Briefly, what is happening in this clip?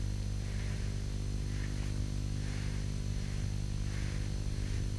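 Steady low electrical hum.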